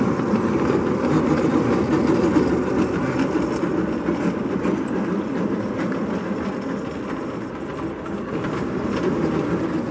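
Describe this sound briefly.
A train running along the track.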